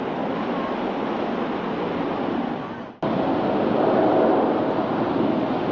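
Jet airliner engines making a steady rushing noise. The noise dips and breaks off suddenly about three seconds in, then comes straight back just as loud with a faint steady whine on top.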